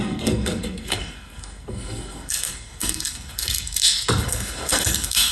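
Scattered sharp metallic clicks and knocks of hand tools working on seized rear drum brake parts, in short irregular bursts. The parts are rusted solid.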